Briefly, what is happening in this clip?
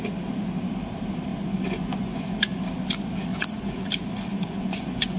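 A person biting and chewing a fresh green chili: scattered small crunches and mouth clicks.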